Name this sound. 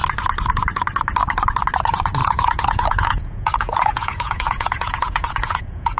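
egg whisking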